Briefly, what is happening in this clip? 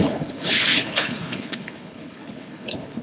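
Water splashing and sloshing in irregular bursts.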